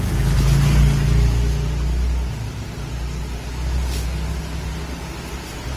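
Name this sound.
vehicle engine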